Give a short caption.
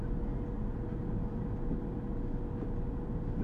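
City bus driving, heard from inside the cab: a steady low rumble of engine and road with a constant hum held at one pitch.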